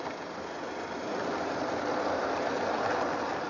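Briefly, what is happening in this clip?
Large-scale model trains (a model Class 37 diesel hauling coaches and container wagons) running on outdoor model railway track. The wheels rumble and clatter over the rails, swelling and fading as the trains pass.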